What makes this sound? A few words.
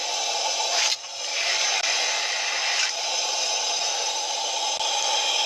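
hiss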